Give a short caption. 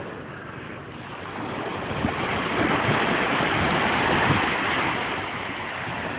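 Small waves breaking and washing up a sandy beach.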